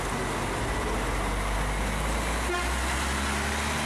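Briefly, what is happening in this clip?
Heavy diesel engine of a Scania double-decker coach running amid street traffic, with a vehicle horn tooting.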